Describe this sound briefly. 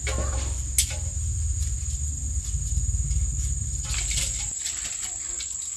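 Insects drone in a steady high-pitched whine, with scattered sharp clicks and scrapes from a cleaver paring the skin off taro corms over a metal basin.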